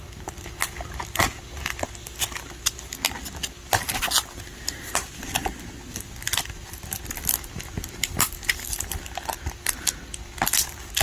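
Fingers picking at the plastic shrink-wrap on a Blu-ray case, trying to peel it off: scattered faint crinkles and clicks at irregular intervals, with a louder cluster near the end.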